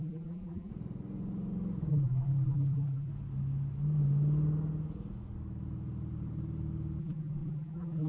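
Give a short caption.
Dodge Challenger R/T's Hemi V8 exhaust heard from inside the cabin with the windows partly down, the revs rising and falling as the car is driven.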